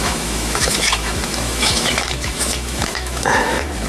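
Light clicks and taps of hard plastic action-figure parts being handled, as translucent plastic spell-effect discs are fitted onto the figure's hands, over a steady low hum.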